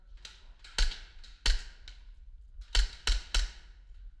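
Airsoft pistol shots: about six sharp cracks, three spread over the first two seconds, then a quick run of three about three seconds in. Each shot rings briefly off the bare walls of the corridor.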